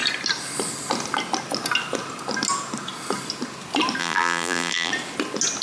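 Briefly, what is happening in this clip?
Balsamic vinegar poured from a bottle, dripping and splashing onto diced vegetables in a stainless steel bowl: faint, irregular small patters.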